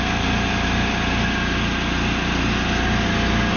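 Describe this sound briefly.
Small gasoline generator engine running steadily at an even speed.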